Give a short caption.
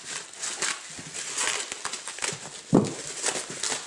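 Bubble wrap and packing tape being pulled off and crumpled by hand, a dense crackling rustle.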